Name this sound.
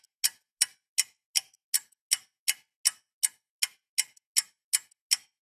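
clock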